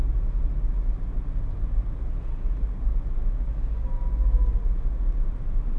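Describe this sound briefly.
A steady low rumble with a faint hiss above it and no clear events.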